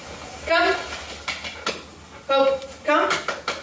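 A person's voice in a few short calls, with a few light clicks between them.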